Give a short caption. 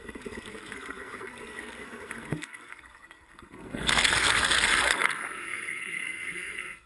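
Scuba diver breathing through a regulator underwater.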